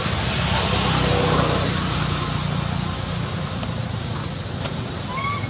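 Steady outdoor background noise with a low rumble. A faint high chirp repeats a few times near the end.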